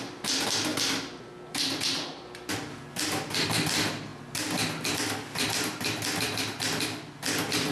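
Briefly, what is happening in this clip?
Two manual typewriters typed on at once.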